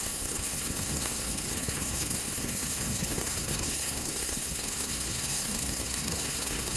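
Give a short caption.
Automatic MIG welding arc on a steel pipe, crackling and sizzling steadily as it throws spatter, over a steady low hum.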